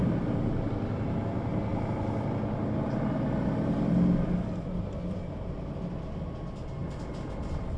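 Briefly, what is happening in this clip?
Diesel engine of a 2007 Mercedes-Benz O 530 G Citaro Facelift articulated bus with Voith automatic gearbox, heard from inside the passenger cabin.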